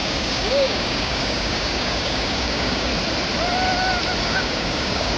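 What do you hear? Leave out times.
Steady rush of a tall waterfall: an even hiss of falling water with no rhythm or break.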